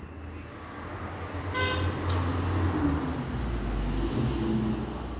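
A motor vehicle passing, its engine rumble building up and easing off, with a short horn toot about one and a half seconds in.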